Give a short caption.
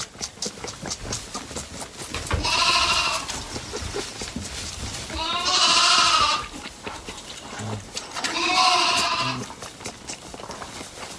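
Hungry Zwartbles lambs bleating over and over at bottle feeding: about a dozen separate calls, each rising and falling in pitch, some in quick pairs.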